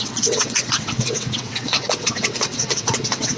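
A small bottle of color mist spray ink being shaken by hand, giving a faint, quick, irregular run of clicks and ticks.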